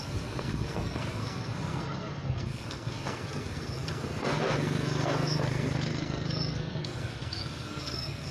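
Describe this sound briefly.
Riding noise from a mountain bike picked up at the handlebars: wind on the microphone, knobby tyres rolling on rough concrete and the bike rattling over cracks.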